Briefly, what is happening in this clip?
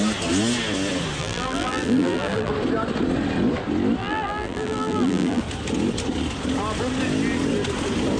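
Two-stroke enduro motorcycle engine under constant throttle work.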